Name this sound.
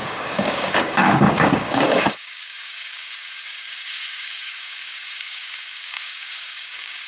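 insects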